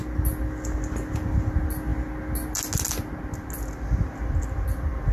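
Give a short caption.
Irregular clicks and short high-pitched crackles.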